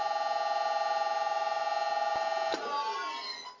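VFD-driven electric motor of a vintage lathe running at 60 Hz, giving a steady high whine with several fixed pitches while the spindle turns at about 290 rpm. About three seconds in there is a click, and the whine slides in pitch and fades away.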